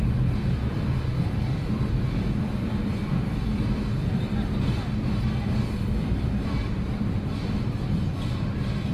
Daye Rd., Beitou Dist. - festival
Community Carnival festival, Eastern traditional temple percussion performances form, Western-style combat performance teams
Taipei City, Taiwan, 3 November 2013, 13:22